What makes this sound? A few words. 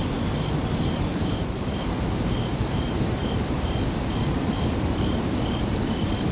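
insect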